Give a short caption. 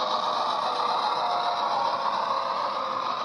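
The DCC sound decoder of a model Irish Rail 121 class diesel locomotive plays its EMD engine sound through the model's small speaker as the locomotive passes, steady in level. The rattle of the model train's wheels on the track runs with it.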